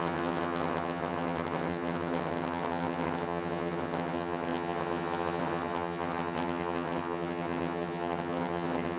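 Ocean surf washing on a beach, a steady, unbroken rush of water noise.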